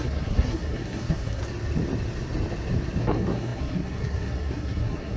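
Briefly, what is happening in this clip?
Boat engine idling with a steady low rumble.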